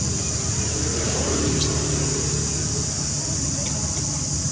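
Steady high-pitched drone of an insect chorus from the surrounding forest, with a low rumble underneath and a single faint tick about two seconds in.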